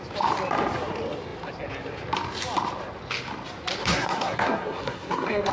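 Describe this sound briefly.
Players' voices talking indistinctly, broken by several sharp smacks of a rubber ball being hit or bouncing on the concrete court.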